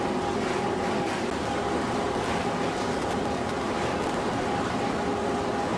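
Steady din of a brick production line's raw-material machinery running: a belt conveyor, a grinding mill and its blower fan. A constant pitched hum sits over rough, even machine noise.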